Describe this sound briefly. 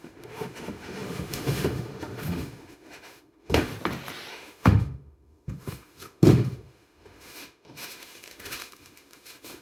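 Cardboard boxes being handled: scraping and rustling as a shoebox is lifted out of a cardboard shipping box, with several sharp knocks as boxes are set down on the floor.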